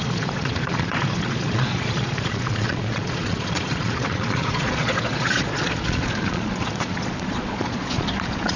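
Water trickling from a dog drinking fountain into its steel bowl, kept running by a foot on the pedal, while a dog laps from it. A few sharp clicks stand out above the flow.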